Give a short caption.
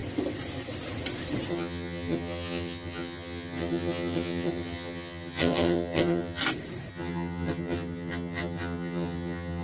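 Metal spatula stirring and scraping thin rice noodles around a hot wok over a gas burner, with steady sizzling.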